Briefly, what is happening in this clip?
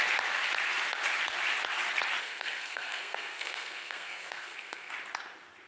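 Audience applauding.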